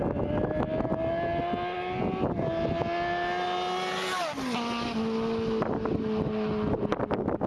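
Kawasaki ZX-14's inline-four engine at high speed on a fly-by: the pitch climbs as the bike accelerates toward the listener, with a brief dip about two seconds in, then drops sharply as it passes about halfway through and settles lower as it goes away. Wind buffets the microphone.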